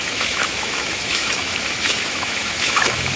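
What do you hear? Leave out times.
Floodwater rushing across a yard in a shallow stream, a steady rushing hiss with scattered sharp clicks and splashes.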